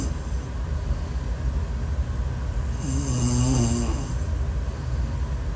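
A sleeping woman snoring loudly over a steady low rumble: a pitched snore ends just after the start, and another comes about three seconds in and lasts a little over a second.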